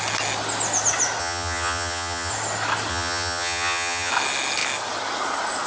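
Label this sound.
birds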